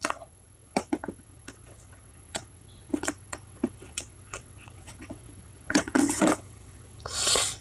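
Plastic clicks and knocks as the dustbin of a Eufy robot vacuum is unlatched and pulled out of the back of the switched-off robot, with a cluster of louder clicks about six seconds in.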